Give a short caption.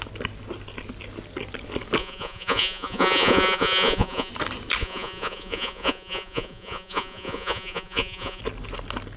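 Close-miked chewing of pieces of methi malai chicken, with many small wet mouth clicks.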